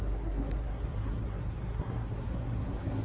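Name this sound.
truck engine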